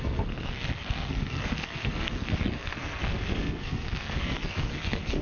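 Wind buffeting a phone's microphone: a steady, rough rumble with constant flutter.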